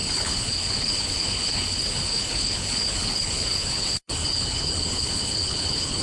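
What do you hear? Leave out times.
Crickets chirping in a faint, steady, rapid pulsing trill.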